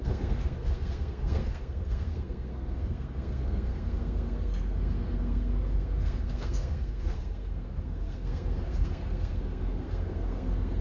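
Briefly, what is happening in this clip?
City bus heard from inside its passenger cabin while running.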